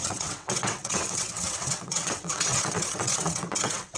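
Metal wire whisk beating thick pancake batter in a glass bowl: a rapid, steady run of clicks and taps as the wires strike the glass.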